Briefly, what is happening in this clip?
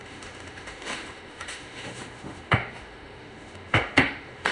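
A tarot deck shuffled by hand, the cards giving off irregular sharp snaps and slaps.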